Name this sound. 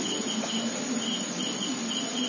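insect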